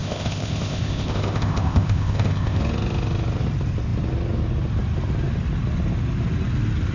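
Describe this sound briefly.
Motorcycles riding past one after another in a continuous, loud engine rumble. Engine notes rise and fall as the bikes go by.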